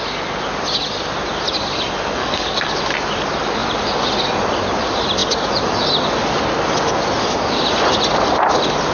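Outdoor garden ambience: a steady background hiss with scattered faint chirps of small birds, and one short, louder sound about eight and a half seconds in.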